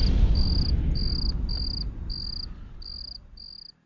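Cricket chirping in an even rhythm, a short high chirp about every 0.6 seconds, as night ambience. Under it a low rumble fades away until it is almost gone near the end.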